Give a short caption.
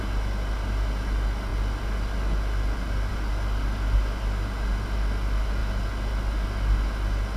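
Room tone of a voice-over recording: a steady low hum with a faint even hiss, and a few soft low bumps.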